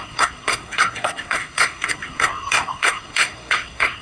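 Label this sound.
spoon and pot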